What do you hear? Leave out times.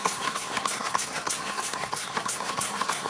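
Small homemade Stirling engine running.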